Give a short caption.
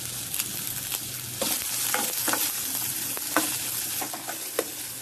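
Chopped onions sizzling in hot oil in a steel kadai, with a metal spoon scraping and clicking against the pan now and then as they are stirred.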